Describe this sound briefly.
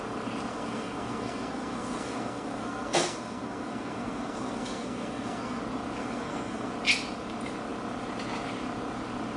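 Steady mechanical droning hum that does not change.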